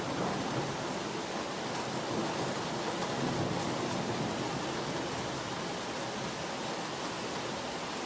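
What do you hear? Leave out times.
Steady rain hissing.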